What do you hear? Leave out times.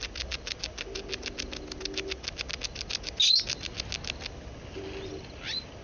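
African bush ambience.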